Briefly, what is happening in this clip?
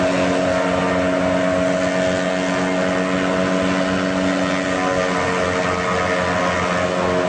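John Deere 3350 tractor's diesel engine running steadily, driving a PTO forage chopper as green grass stalks are fed into it. The engine note is continuous and loud.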